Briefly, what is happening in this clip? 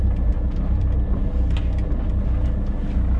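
Boat engine running at idle, a steady low hum, with scattered light clicks and knocks.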